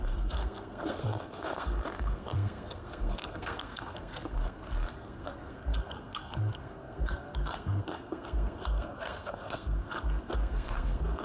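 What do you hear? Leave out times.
Close-miked eating sounds: crunchy bites and wet chewing of spicy papaya salad with rice noodles, a steady run of small crisp clicks and crunches.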